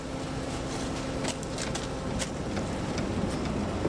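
A motor vehicle running, a steady engine hum with scattered sharp ticks over it.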